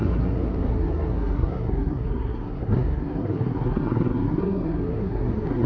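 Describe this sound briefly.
Yamaha MT-07's 689 cc parallel-twin engine and exhaust on the move, its revs rising through each acceleration and falling away again, over and over. Short sharp knocks come between the rev changes.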